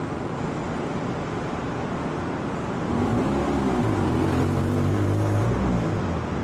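Engine hum of a passing vehicle, swelling about two and a half seconds in, bending up and back down in pitch, and fading about a second before the end, over steady outdoor background noise.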